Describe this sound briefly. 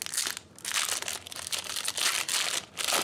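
Foil wrapper of a Pokémon booster pack being torn open and crinkled by hand.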